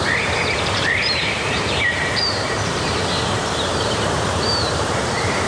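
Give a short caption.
Steady rush of a waterfall, with birds chirping and singing over it in short calls and whistled notes.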